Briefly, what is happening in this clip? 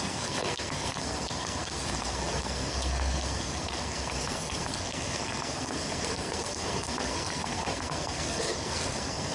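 Small dog licking and nibbling at a sleeping man's face: faint, irregular wet clicks and smacks scattered throughout.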